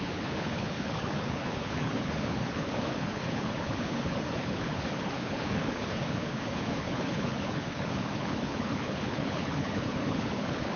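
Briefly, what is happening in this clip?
A stream in flood pouring over a rocky waterfall: a loud, steady rush of churning water.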